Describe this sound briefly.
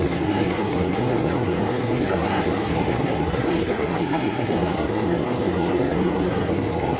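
Cabin sound of an Orion VII Next Generation diesel-electric hybrid transit bus under way: a steady drivetrain hum with several whining tones and road noise.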